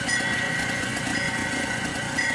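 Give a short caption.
Narrow-gauge steam locomotive running slowly on the approach, a steady rumbling run with a thin high tone coming and going for most of the time.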